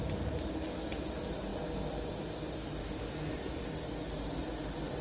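A steady, high-pitched, finely pulsing trill, typical of a cricket, over a faint low hum.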